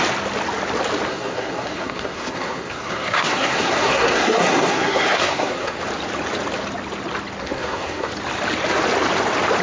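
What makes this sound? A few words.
water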